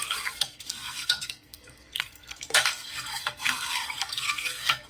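Metal ladle stirring sugar water in a metal pot, with repeated swishing strokes and the ladle scraping and clinking against the pot's sides as the ground sugar dissolves.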